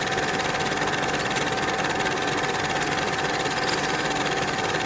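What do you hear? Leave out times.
Low, steady hiss with a faint, even hum-like tone and nothing else: background noise of the recording.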